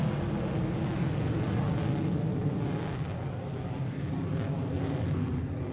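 F-35 Lightning II jet flying overhead, its single F135 turbofan engine making a loud, steady rushing noise. The noise comes in suddenly at the start and slowly eases off.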